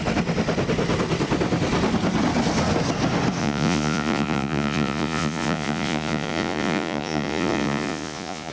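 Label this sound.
steam locomotive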